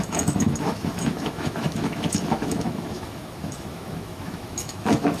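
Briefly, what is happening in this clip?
A dog rummaging with its head buried between couch cushions, scrabbling and scuffing at the upholstery while it hunts for a dropped bone. The rapid scuffing and clicking comes in two spells.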